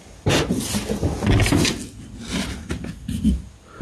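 A run of knocks, clatter and rubbing from a small glass spirit burner being capped to snuff its flame, then picked up and handled. The loudest knock comes about one and a half seconds in, with fainter handling noise after.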